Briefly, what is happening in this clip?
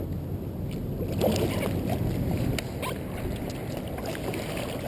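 Water lapping and sloshing around a float tube.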